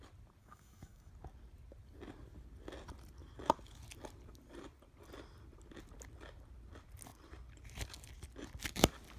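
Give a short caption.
Close-miked chewing and crunching of a raw salad of lettuce, red cabbage and shredded carrot, a steady run of wet crunches. A few sharp, louder clicks stand out.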